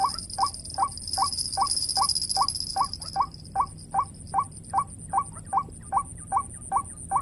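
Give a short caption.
White-breasted waterhen call played as an MP3 trapping lure.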